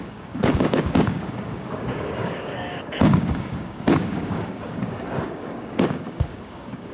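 Aerial firework shells bursting overhead: about six irregularly spaced booms, each followed by a rumbling echo.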